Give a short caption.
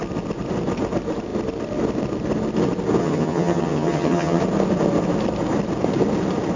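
A car being driven, heard from inside the cabin: steady engine and road noise at cruising speed, with no sharp events.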